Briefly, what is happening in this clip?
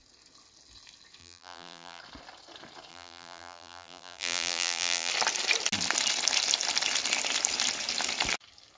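Food frying.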